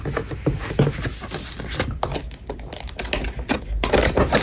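Paper being handled: light crinkling and rustling with small irregular ticks, busier and louder near the end.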